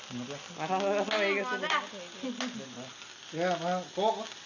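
Cake fountain sparkler candle fizzing with a steady hiss, with voices of people nearby and a couple of sharp clicks.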